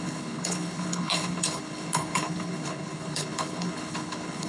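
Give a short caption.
Metal ladle stirring chicken soup in a wok, knocking and clinking against the pan.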